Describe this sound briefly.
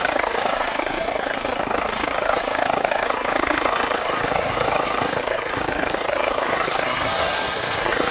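Eurocopter EC135T2+ helicopter lifting off and hovering low, its twin turbine engines, main rotor and Fenestron shrouded tail rotor running.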